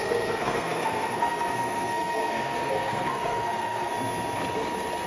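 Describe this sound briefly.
Handheld electric paddle mixer running steadily, its paddle stirring resin binder in a plastic tub, with a steady motor whine.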